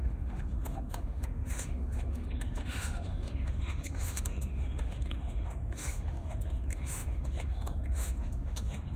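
A young macaque biting and chewing a slice of watermelon, making irregular wet, crunchy bites over a steady low rumble.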